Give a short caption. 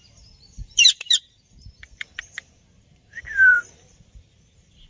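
Indian ringneck parakeets calling with short, harsh screeches.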